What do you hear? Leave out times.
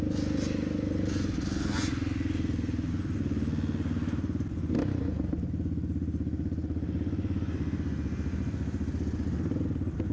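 Yamaha Raptor 700R sport ATV's single-cylinder four-stroke engine running hard while riding.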